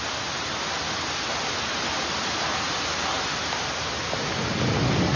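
A steady, even hiss that grows slightly louder, with a low rumble coming in near the end.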